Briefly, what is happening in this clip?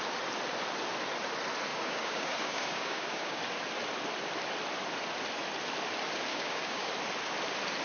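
Glacier-fed creek rushing over rocks in whitewater rapids: a loud, steady rush of water.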